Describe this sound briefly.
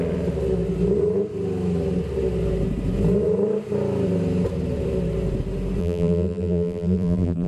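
Exhaust note of a Subaru Impreza WRX STI's turbocharged 2.5-litre flat-four through a Corsa performance exhaust.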